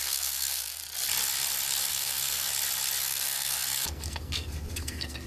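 Milwaukee M12 cordless 3/8-inch ratchet spinning out a 12 mm caliper slide pin bolt on the rear brake caliper. It runs with a steady motor whir, breaks off briefly about half a second in, then runs again for about three seconds and stops, leaving a few light clicks of handling.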